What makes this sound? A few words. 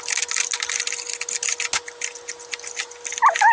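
plastic packet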